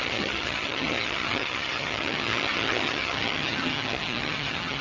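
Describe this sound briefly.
Large shoal of farmed pond fish thrashing and splashing at the surface in a feeding frenzy as feed is scattered into the water.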